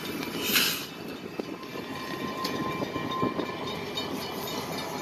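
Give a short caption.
Freight cars rolling slowly past during a yard switching move: a steady rumble of wheels on the rails with a few sharp clanks and a faint wheel squeal.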